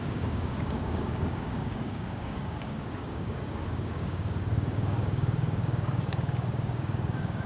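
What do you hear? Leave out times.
Pond water sloshing and lapping around swimming macaques.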